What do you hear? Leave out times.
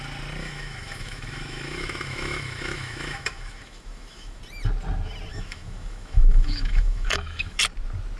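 Dirt bike engine revving up and down as the bike claws up a rocky ledge.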